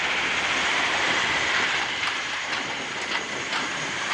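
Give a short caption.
Embraer EMB-135BJ business jet taxiing on its Rolls-Royce AE 3007 turbofans: a steady jet noise with a constant high whine over it.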